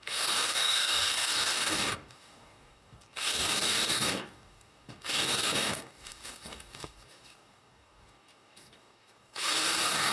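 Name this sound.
cordless drill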